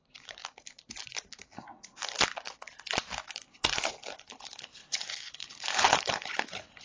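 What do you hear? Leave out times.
Foil booster-pack wrapper being torn open and crinkled by hand.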